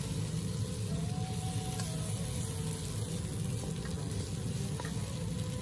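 Chicken strips, bell peppers and onion sizzling steadily in a hot wok as a spatula stirs them. Two light clicks of the spatula against the pan come about two seconds in and near the end.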